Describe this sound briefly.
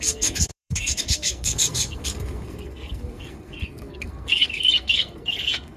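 Budgerigars and chicks chirping.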